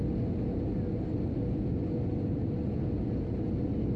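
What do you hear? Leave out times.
Steady cabin noise inside an Airbus A320 on approach to land: a loud, even drone of the engines and rushing air, with a faint steady tone running through it.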